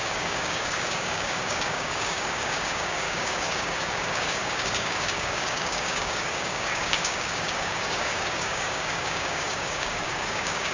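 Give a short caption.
Heavy rain pouring onto waterlogged paving and foliage: a steady, dense hiss with scattered sharper drips and splashes.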